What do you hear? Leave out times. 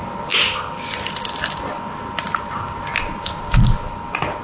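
Spatula scraping soft cream cheese out of a plastic tub into a stainless steel mixing bowl: several short scrapes and clicks.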